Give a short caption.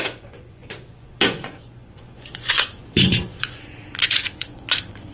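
A handgun being handled on a glass counter: a series of sharp clicks and clacks.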